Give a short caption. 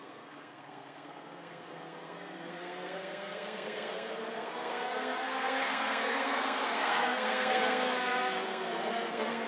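A field of four-cylinder dirt-track stock cars racing, several engines revving and backing off together through the turns.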